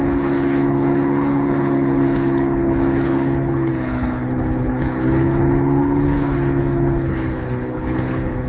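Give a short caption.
Small boat's outboard motor running steadily at speed.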